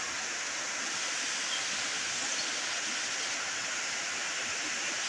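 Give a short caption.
Steady rush of a tall waterfall, water falling continuously down a cliff face into a rocky pool.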